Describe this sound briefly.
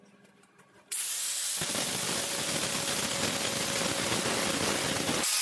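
Compact Bosch angle grinder with a small cut-off disc cutting through steel.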